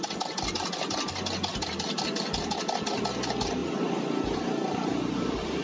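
A spoon rapidly beating eggs in a plastic cup, fast clicking strikes that stop about three and a half seconds in, over the steady roar of a gas wok burner.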